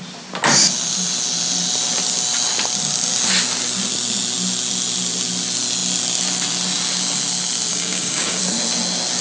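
Homemade electrostatic ion thruster on a flyback-transformer high-voltage supply, running with a steady high-pitched corona-discharge hiss and a low electrical buzz underneath. A sharp click comes just under a second in, and the sound cuts off suddenly near the end.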